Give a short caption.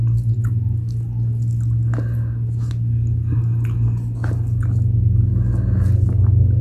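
A person chewing mutton biryani close to the microphone, with many wet mouth clicks and smacks, over a steady low hum.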